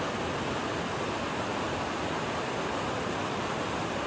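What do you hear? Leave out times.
Fast mountain river rushing over rocks and boulders.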